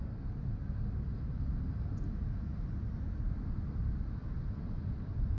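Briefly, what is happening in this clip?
Steady low rumble of a moving road vehicle heard from inside the cabin: engine and tyre noise while driving along.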